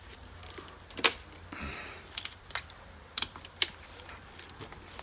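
Light, irregular clicks and taps of a hand tool and small metal parts against an RC car's chassis during disassembly, about half a dozen, the loudest just over a second in.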